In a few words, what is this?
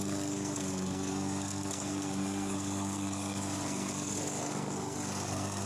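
lawn mower engine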